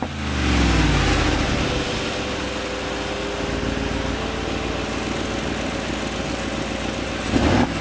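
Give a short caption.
Mercedes-AMG G 63's four-litre V8 free-revving at a standstill through a Baq cat-back exhaust, with the exhaust valves open: repeated throttle blips that rise and fall, with sharp cracks between them.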